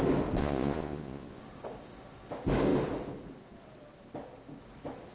distant firework boom 4
This last one was (obviously) recorded on the 4th of July.
4-july, 4th-of-july, bang, battle, bomb, boom, bullet, explosion, fire-crackers, firecrackers, firework, fire-works, fireworks, fourth-of-july, gun, gunshot, july, july-4, loud-bang, loud-boom, missile, rocket, rockets, war